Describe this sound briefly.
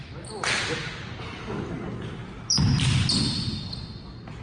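A volleyball bouncing on a hardwood gym floor.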